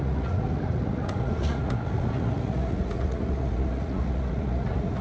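MAN NL 283 A23 articulated city bus under way, heard from inside the passenger cabin: a steady low engine and road rumble, with a faint steady whine and a few light clicks and rattles.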